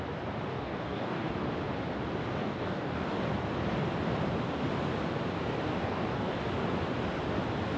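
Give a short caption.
Rough winter surf of the Sea of Japan breaking and washing over a rocky shore.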